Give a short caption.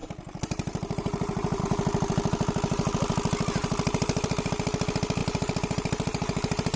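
Small single-cylinder diesel engine of a shallow tube-well irrigation pump running in a fast, even rhythm of firing beats.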